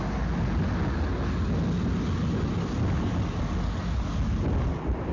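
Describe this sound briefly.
Dump truck's diesel engine running steadily with a deep rumble while its raised tipper body unloads a load of sand.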